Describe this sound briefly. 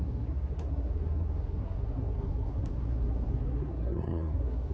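Steady low rumble of a SEPTA Market-Frankford Line train car, heard from inside the car as it rolls slowly along the tracks.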